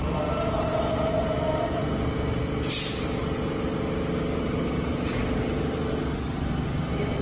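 Subway train standing in the station, humming steadily, with one short, sharp hiss of air from its brakes about three seconds in and a fainter hiss a couple of seconds later.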